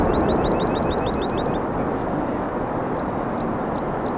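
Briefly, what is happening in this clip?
Birds calling.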